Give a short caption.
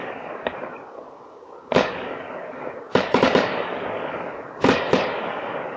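Aerial fireworks bursting.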